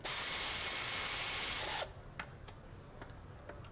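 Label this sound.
spray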